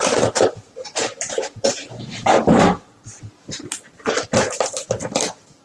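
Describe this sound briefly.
A man talking over the handling of cardboard trading-card mini boxes, with short rustles and clicks as boxes are pulled out of the hobby box and turned over in the hand.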